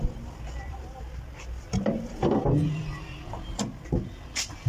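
Scattered clicks and knocks of a glass baking dish being slid onto the wire rack of a countertop toaster oven and the oven's glass door being shut, with the loudest knocks about two seconds in.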